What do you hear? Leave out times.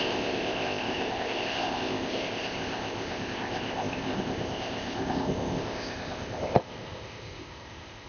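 Southern Class 377 Electrostar electric multiple units running past, one after another.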